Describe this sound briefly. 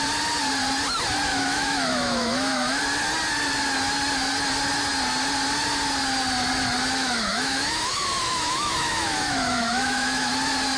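FPV quadcopter's electric motors and propellers whining, the pitch wavering up and down with the throttle and dipping sharply a few times as the throttle is pulled back.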